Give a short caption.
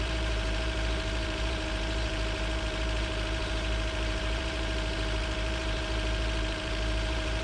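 Skid steer's diesel engine idling steadily, heard close at the open engine bay.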